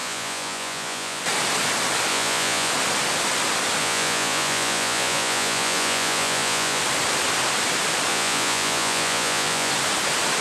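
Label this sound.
waterfall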